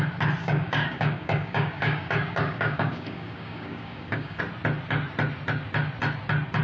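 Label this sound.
mallet and chisel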